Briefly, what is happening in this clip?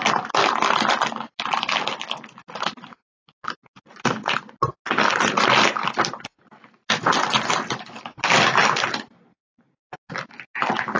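Chips being eaten and their foil-lined bag handled close to the mic.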